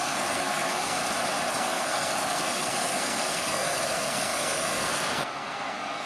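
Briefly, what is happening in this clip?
Krone BiG X 1180 forage harvester chopping maize under load: a steady engine drone with a whine and the hiss and rush of chopped crop blown from the spout, with a tractor running alongside. It grows steadily louder.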